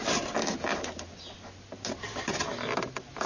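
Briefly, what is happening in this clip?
Hands rubbing and scraping against the wooden cupboard panel while fitting washers onto the backs of 12-volt accessory sockets, with many irregular clicks.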